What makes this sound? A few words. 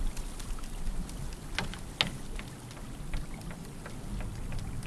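dripping water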